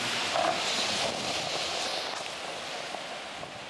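Skateboard wheels rolling over stone paving with wind rushing on the microphone: a steady hiss that slowly fades away.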